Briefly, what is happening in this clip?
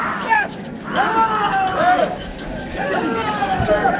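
Men shouting short, rising-and-falling calls over and over to urge on a pair of Ongole bulls dragging a stone block, over crowd voices.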